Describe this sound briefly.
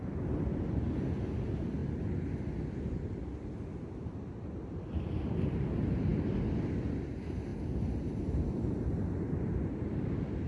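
Ocean surf breaking on a beach, waves rolling in and washing up the shore.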